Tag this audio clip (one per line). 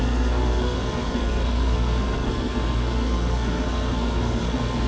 landscaping
engine
cutter
machines
motor
lawn
lawnmower